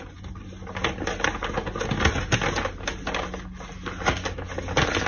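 Light, irregular clicks and taps, several a second, from hands at work, with one sharper click near the end.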